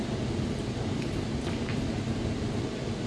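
Room air conditioning running with a steady hum and hiss. A few faint ticks come about one to one and a half seconds in.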